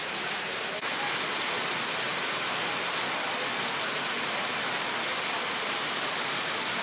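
Heavy rain pouring down, a loud, steady hiss of rain hitting the wet ground, with a brief dip about a second in.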